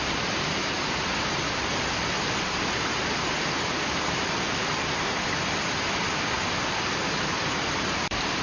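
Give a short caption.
Fast river flowing over boulders and stones: a steady, even rush of water.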